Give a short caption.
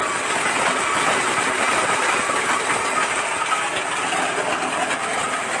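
Areca nut cracking machine running steadily, with the rattle of nuts being fed through and cracked.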